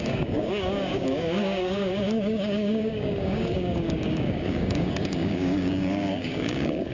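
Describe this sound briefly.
Motocross bike's engine revving hard under race riding, heard from the rider's helmet: its pitch keeps climbing and falling as the throttle opens and closes through gear changes and corners.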